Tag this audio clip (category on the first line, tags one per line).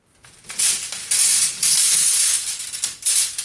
Sound effects > Objects / House appliances
clothes
opening
drying
metal
rack
jangle
aluminum